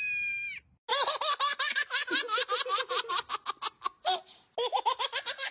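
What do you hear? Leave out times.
Goat kids bleating: three short wavering bleats.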